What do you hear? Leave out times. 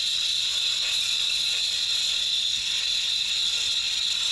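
Abrasive media blaster running continuously: a steady, loud hiss of compressed air and grit streaming from the nozzle onto a steel-tube aircraft fuselage frame.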